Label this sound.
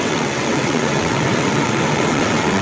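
sea waves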